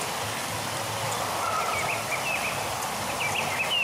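Wild birds calling in short, quickly rising and falling chirps, in one burst about halfway through and another near the end, over a steady faint outdoor background noise.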